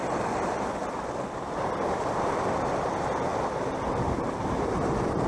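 Sea surf washing and breaking over shoreline rocks: a steady rushing that grows a little louder about halfway through, with wind on the microphone.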